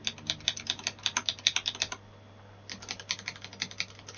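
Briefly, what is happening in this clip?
Rapid typing on a CIY Tester 84 mechanical keyboard kit, fingers pressing its red-housed switches, most of them bare without keycaps: fast runs of clacks broken by short pauses.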